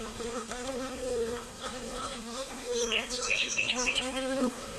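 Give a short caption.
Honeybee colony buzzing around an opened hive.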